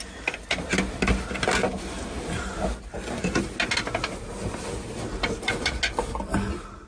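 Scraping and knocking of a person climbing down through a narrow rock crevice: boots, hands and clothing catch and scuff against the stone in irregular clusters of sharp clicks and knocks.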